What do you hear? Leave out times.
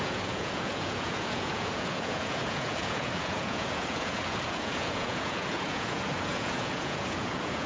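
River water flowing with a steady, even rushing noise.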